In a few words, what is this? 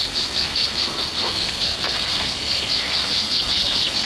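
cricket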